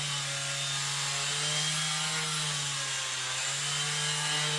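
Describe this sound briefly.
A machine's motor running steadily: a continuous hum whose pitch wavers slightly.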